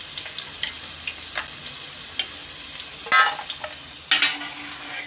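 Cashew nuts and raisins sizzling steadily as they fry in hot ghee in an uruli, while a metal perforated ladle scrapes and clinks against the pan to scoop them out. The loudest is a ringing clang about three seconds in, with another knock about a second later.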